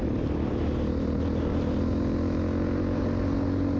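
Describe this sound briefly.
Yamaha Raptor 700R ATV's single-cylinder four-stroke engine running while riding at a steady cruise, over a constant rush of road noise.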